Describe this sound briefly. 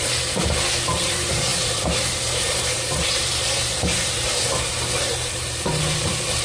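Chopped onions frying and browning in a stainless steel pot, sizzling steadily while a wooden slotted spatula stirs and scrapes through them. Scattered light knocks of the spatula against the pot sound throughout.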